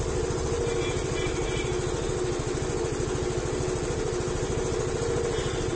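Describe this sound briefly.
A steady low rumble with a faint hum.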